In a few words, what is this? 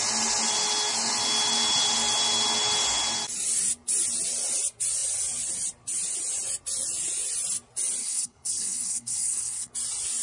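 spray gun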